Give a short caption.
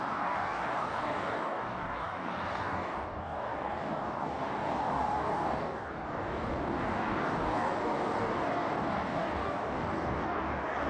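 Motorway traffic.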